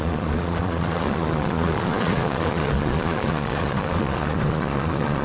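Sea waves washing against a rocky shore, with wind buffeting the microphone: a steady rushing noise.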